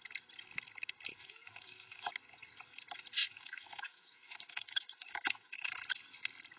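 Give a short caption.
Irregular light clicks, clinks and scrapes of hand work on small hard objects.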